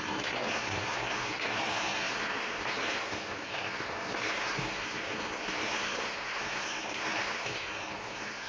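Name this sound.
splashing water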